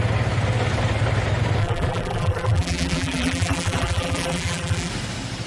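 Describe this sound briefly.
Auto-rickshaw engine running with a steady low drone.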